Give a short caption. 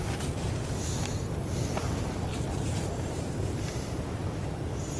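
Steady low rumble of wind and surf at the beach.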